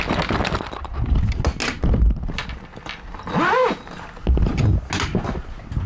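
Clicks, knocks and thumps from boat canvas and its snap fasteners being handled and from moving about on the fibreglass boat, with a heavy thump about two seconds in. One short squeak rises and falls in pitch about three and a half seconds in.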